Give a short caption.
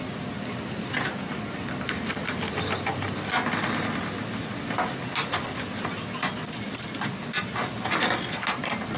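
Small clicks and taps of hand tools and parts during hands-on work on a smartphone, coming irregularly.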